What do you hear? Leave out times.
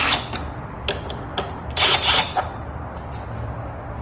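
Hand tools loosening the fasteners on a Honda Grom's plastic side panel.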